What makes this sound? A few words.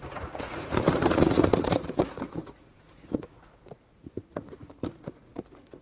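pig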